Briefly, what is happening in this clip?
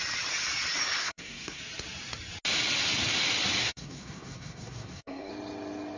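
Quick cuts between workshop sounds of knife making. An angle grinder's disc cuts leaf-spring steel in two loud hissing spells, and hand sanding makes rapid, even back-and-forth strokes on the blade and the micarta handle. A short steady machine hum comes between the sanding passages, and each sound stops abruptly at a cut.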